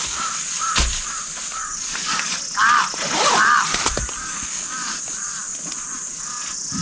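Outdoor bird calls: soft chirps repeating about three times a second, with two louder, harsher calls about three seconds in, over a steady high hiss. A few sharp knocks from a backpack being handled, about one second and four seconds in.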